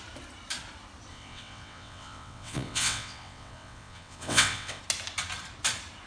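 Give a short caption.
Wire door of a plastic dog crate knocking and rattling against the crate as it swings shut: a series of scattered light knocks and clatters.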